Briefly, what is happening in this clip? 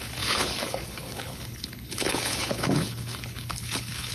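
Hands squeezing and kneading sponges soaked in thick, foamy Ajax cleanser paste: irregular wet squelches and crackles.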